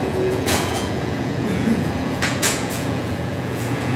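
Steady low machine hum of a working bakery, with a few short sharp clicks or knocks: one about a second in and two close together past the middle.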